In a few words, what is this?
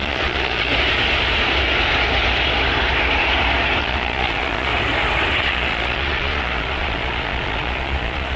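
jet engine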